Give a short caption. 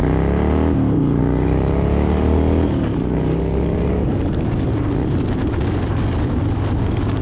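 Harley-Davidson Dyna Fat Bob's V-twin engine under way.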